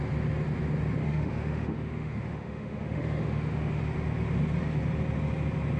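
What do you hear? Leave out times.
A boat's engine running steadily with a low hum, with wind on the microphone.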